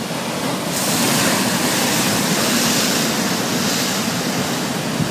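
Ocean surf washing against shoreline rocks, a steady hiss that swells about half a second in and eases a few seconds later. A couple of short low thumps near the end.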